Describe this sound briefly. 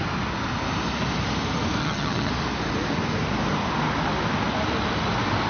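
Street traffic: city buses and cars passing, a steady mix of diesel engines and tyres.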